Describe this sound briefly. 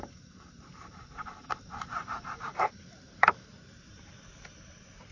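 Scattered sharp knocks of stones being set and shifted in a stone wall.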